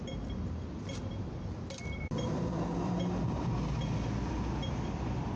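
City street traffic noise with a pedestrian crossing signal beeping about twice a second. About one and a half seconds in, the traffic noise jumps abruptly louder and a low vehicle engine hum joins it.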